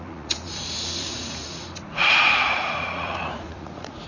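A man's breathing close to the microphone: a sharp click about half a second in, a softer breath, then a louder, longer breath from about two seconds in that fades away.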